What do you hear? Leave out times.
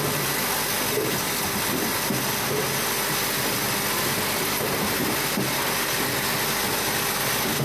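Ear lug automatic feeding spot welder at work on tin pail bodies.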